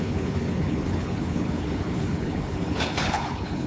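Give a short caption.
Steady low mechanical drone of factory machinery along an electroplating tank line.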